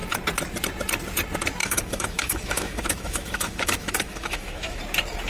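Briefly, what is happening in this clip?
Small metal parts and a wrench clinking and clicking irregularly as bolts are fitted by hand into a metal floor bracket, with a steady low rumble underneath.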